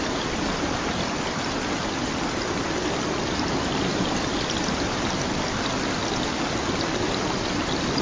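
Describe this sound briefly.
Steady rain falling.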